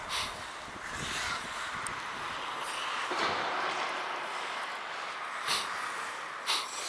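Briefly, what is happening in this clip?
Ice hockey play heard from a referee's helmet: a steady hiss of skate blades on the ice with scattered sharp clacks of sticks and puck.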